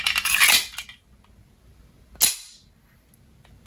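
Magazine pushed into the grip of a Smith & Wesson 1911 and seated, a quick rattle of metal clicks, then about two and a half seconds in the released slide snaps forward with one sharp clack, chambering a dummy .45 ACP round from slide drop.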